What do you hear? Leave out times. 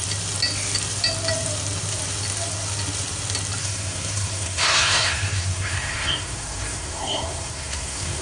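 Minced garlic sizzling in hot fat in a stainless steel pot, stirred with wooden chopsticks that click against the pot, with a few louder knocks.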